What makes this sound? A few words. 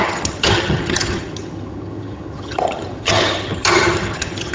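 slime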